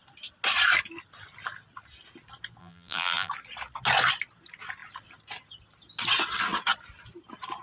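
A ladle stirring chicken and bottle-gourd chunks through coconut-milk curry in a wok: short wet sloshing scrapes, one about a second in, two more around three and four seconds, and a longer one near six seconds.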